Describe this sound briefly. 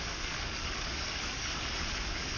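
Wind buffeting the microphone, a steady low rumble over an even hiss.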